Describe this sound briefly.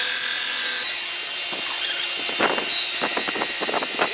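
Light metallic clicks and taps as a steel grinding jig is adjusted and clamped by hand on a metal table, over a steady hiss.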